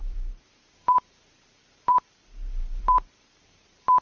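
Quiz countdown timer beeping: five short beeps at one steady pitch, one a second, as the count runs down from five to one.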